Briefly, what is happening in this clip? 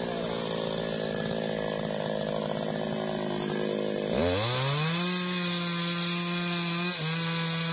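Maestro MT 6500 two-stroke chainsaw cutting through an old teak log.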